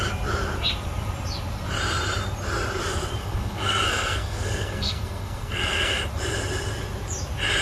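A yellow Labrador sniffing and snuffling at the grass close to the microphone, in short breathy bursts that come in pairs about every two seconds.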